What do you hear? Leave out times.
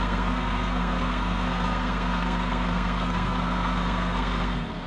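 Heavy diesel engine running steadily.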